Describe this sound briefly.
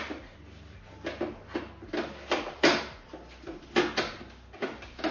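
Hands working the plastic trim clips and fittings of a car's trunk lid: irregular plastic clicks and knocks.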